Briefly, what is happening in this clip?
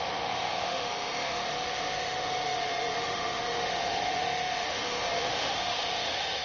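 Wilesco D45 toy steam engine running fast, with the hiss of escaping steam.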